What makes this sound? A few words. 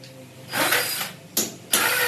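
power drill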